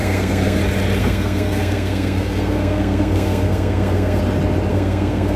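A heavy diesel engine idling steadily, an even low drone that does not change.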